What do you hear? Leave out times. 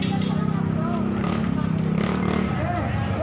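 People talking close by over steady street traffic noise.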